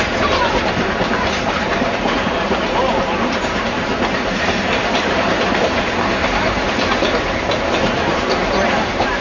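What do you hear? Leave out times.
Steady running noise of the Durango and Silverton's narrow-gauge passenger cars heard from on board: wheels clattering over the rail joints and the cars rattling as the train rolls along.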